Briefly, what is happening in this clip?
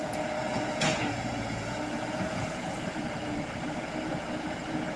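Komatsu PC78US mini excavator's diesel engine running steadily under hydraulic load while digging.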